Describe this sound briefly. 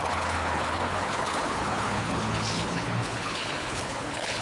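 Outdoor street ambience: a low steady hum like traffic or an idling engine.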